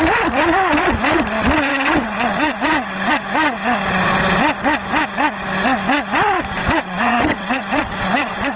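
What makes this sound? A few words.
RC nitro engine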